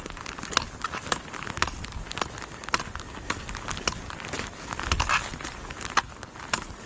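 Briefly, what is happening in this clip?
A hiker's footsteps on a dirt and paved trail, with trekking pole tips clicking against the ground in a steady run and occasional low thumps.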